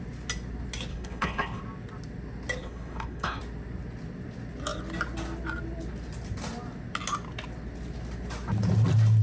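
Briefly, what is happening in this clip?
Kitchen clatter of dishes and metal utensils: scattered light clinks and knocks, a few ringing briefly.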